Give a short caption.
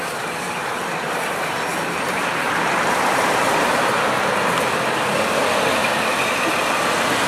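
Touring coach running outside.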